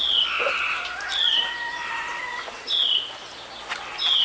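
A bird chirping: four short, high, falling calls, one about every second and a half.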